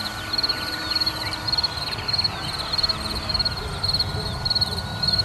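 Field crickets chirping in a fast, even rhythm of about three high chirps a second. Under them runs a faint steady whine from the RC model plane's motor and propeller flying high overhead.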